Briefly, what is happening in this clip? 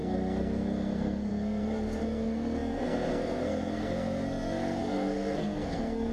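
Race car's engine heard from inside the cabin at racing pace.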